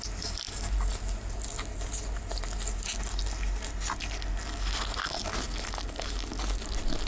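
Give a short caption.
Close-miked chewing of a soft bread bun: small wet mouth clicks and smacks.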